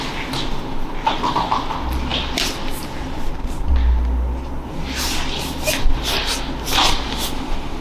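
Mouth noises of a man working down a dry scoop of powdered supplement: many short wet smacks and clicks of lips and tongue, with swallowing and breaths.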